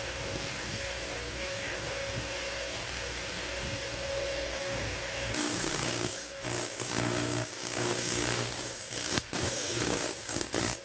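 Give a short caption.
Homemade motor-driven grinder running steadily.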